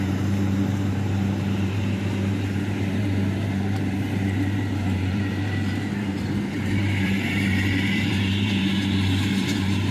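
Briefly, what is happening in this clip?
Kubota DC-70 rice combine harvester's diesel engine running steadily under load while harvesting, a low even hum.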